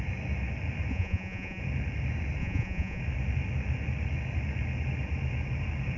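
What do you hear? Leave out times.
Steady low rumble and hiss of a vessel's running machinery.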